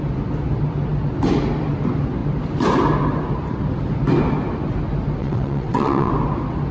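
Tennis rally: five sharp racket-on-ball hits about a second and a half apart, every other one louder, each with a short echo off the hall, over a steady low hum.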